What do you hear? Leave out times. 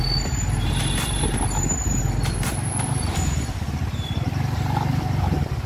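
TVS Ntorq 125 scooter's single-cylinder engine running at low speed with tyre and road noise as it rolls slowly over paving.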